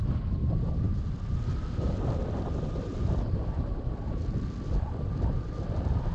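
Airflow buffeting a camera microphone on a hang glider's wing in flight: a heavy, gusting wind rumble, with a faint steady high whistle at one pitch over it.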